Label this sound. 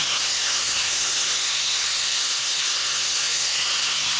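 angle grinder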